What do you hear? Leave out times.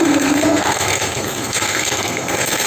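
Metal spatula clicking and scraping against an aluminium wok as noodles are stir-fried and tossed, with a thin hiss behind it.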